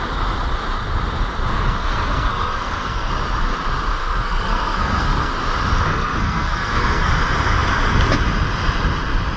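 Wind rumbling on the microphone over a steady wash of sea surf breaking on rocks.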